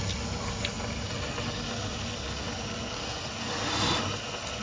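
Steady hiss with a low hum, louder for a moment about four seconds in, and light handling of a spoon in a pot of rice.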